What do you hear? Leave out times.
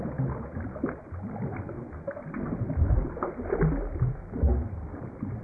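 A hooked bass thrashing in shallow water.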